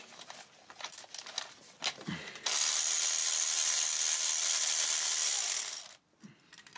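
Metal clinks of a socket and extension being fitted, then a cordless electric ratchet runs steadily for about three and a half seconds, unscrewing a spark plug, and stops.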